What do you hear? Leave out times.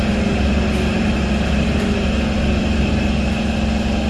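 Kawasaki Heavy Industries C151 train braking into a station.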